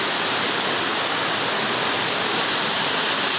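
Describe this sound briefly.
Water falling onto rocks in a small waterfall, a steady continuous rush of splashing water.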